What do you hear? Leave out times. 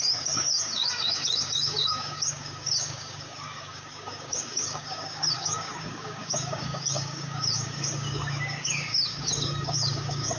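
Forest birds chirping, a dense run of short, high, falling chirps with some lower calls among them.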